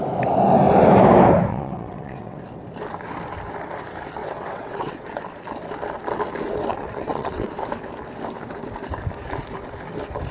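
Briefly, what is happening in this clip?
Fat-tire bicycle riding noise: the 4-inch tyres rolling along the road, with wind buffeting the handlebar-mounted microphone.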